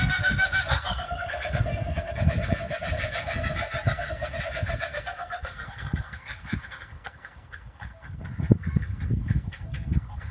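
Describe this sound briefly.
Laughing kookaburras calling.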